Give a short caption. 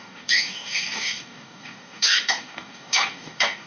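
Four-week-old puppy squeaking: a run of short, high squeaks that slide down in pitch.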